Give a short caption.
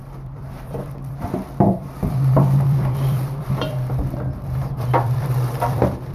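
A slow cooker's metal lid and crock being handled.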